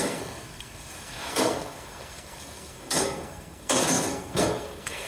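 Turret clock mechanism ticking: single sharp knocks about every one and a half seconds, with one extra knock between the last two.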